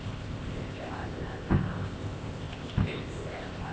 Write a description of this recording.
TONIC OR FUNDAMENTAL SOUND: WIND, SOUND SIGNALS: VOICES, BALL BOUNCE, GIRL SCREAMS, BIRDS, CARS, MOTORCYCLE, CAR HORN, CAR ENGINE, MOTORCYCLE ENGINE, SOUND MARK: URBAN